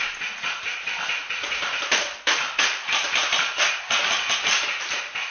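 Airsoft gunfire: a dense, irregular run of sharp clicks and pops, with several louder cracks between about two and four seconds in.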